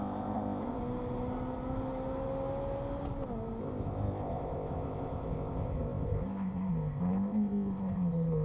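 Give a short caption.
Lotus Elise SC's supercharged four-cylinder engine heard from inside the cabin, the engine note climbing steadily under acceleration.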